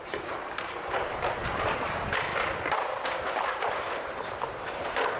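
Skateboard wheels rolling on concrete paving with a steady rumble, and irregular sharp clacks and thuds of boards snapping and landing, about eight in all.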